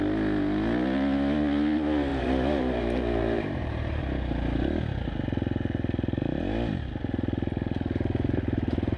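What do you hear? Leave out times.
Dirt bike engine ridden along a trail, its pitch rising and falling again and again as the throttle is opened and closed.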